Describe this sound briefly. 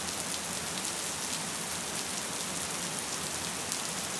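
Gentle, steady rain falling: an even hiss with faint, scattered drop ticks, holding at the same level throughout.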